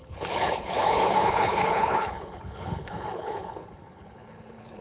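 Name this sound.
RC car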